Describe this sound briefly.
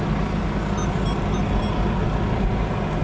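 Car engine and road noise heard from inside the cabin while driving slowly on a wet road: a steady low rumble.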